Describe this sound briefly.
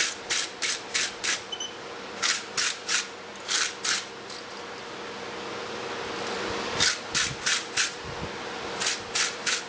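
Handheld steel wire brush scrubbed back and forth over a hot twisted steel bar held in tongs, brushing off forge scale.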